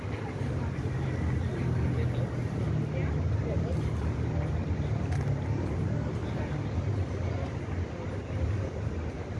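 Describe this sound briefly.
Outdoor city ambience.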